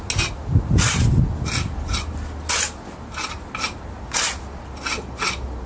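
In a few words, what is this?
brick jointer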